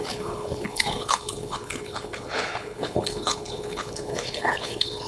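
Close-miked chewing of a mouthful of stir-fried chicken gizzard and vegetables, with many small wet crunches and clicks at an uneven pace.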